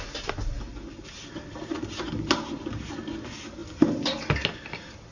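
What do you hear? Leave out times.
Handling noise on a workbench.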